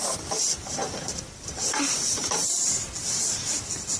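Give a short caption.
Small plastic toys and toy food pieces being handled and shuffled close to the microphone: irregular light clicks and rustling.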